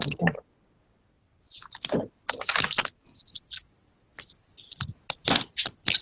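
Scratchy rustling and scraping handling noise close to the microphone, in short clusters of bursts with dead silence between them, as a cord is fiddled with.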